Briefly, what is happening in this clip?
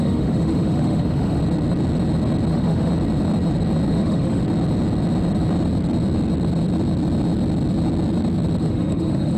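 Steady, loud cabin noise of a Ryanair Boeing 737-800 climbing after takeoff, heard inside the cabin at a window seat: the CFM56 jet engines and rushing air make an even roar, strongest in the low range, with a thin steady high whine above it.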